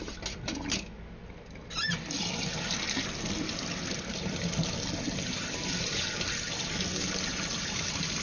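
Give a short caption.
A few sharp knocks in a stainless steel sink.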